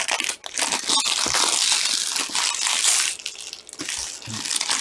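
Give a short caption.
Foil trading-card pack wrappers crinkling and tearing as packs of Topps Chrome cards are opened by hand, with a few sharp crackles.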